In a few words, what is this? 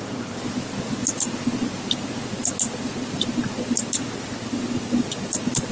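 computer mouse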